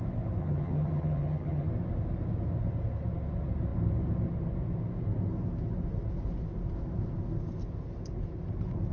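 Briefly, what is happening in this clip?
Inside the cabin of a Maruti Suzuki Baleno on the move.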